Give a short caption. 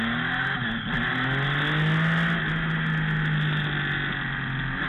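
675cc three-cylinder sport bike engine heard onboard.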